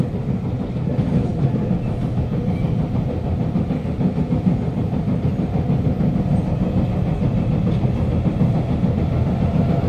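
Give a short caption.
Running noise of a Kawasaki Nippon Sharyo C751B metro train heard inside the car.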